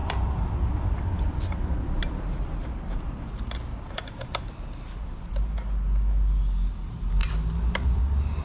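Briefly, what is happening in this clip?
Scattered clicks and light metal clinks as a T-handle wrench turns the chain tensioner screw on a chainsaw and the segmented Powergrit chain is shifted on its bar, over a low steady rumble.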